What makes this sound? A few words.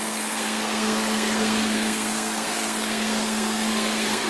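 vacuum cleaner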